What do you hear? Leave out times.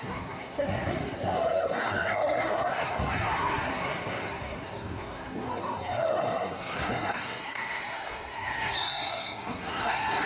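A basketball bouncing on a gym's hardwood floor during play, with many voices from players and spectators echoing in the hall.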